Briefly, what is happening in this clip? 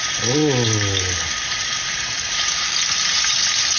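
Marinated fish pieces laid into hot oil in a nonstick frying pan, sizzling as they start to shallow-fry. The sizzle grows steadily louder as more pieces go into the pan.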